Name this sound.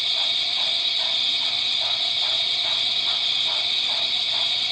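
model steam locomotive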